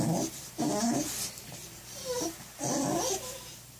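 A dog rolling on its back on carpet, making loud, happy vocal noises in four short bursts, the third fainter and higher. The dog is enjoying a back rub against the carpet.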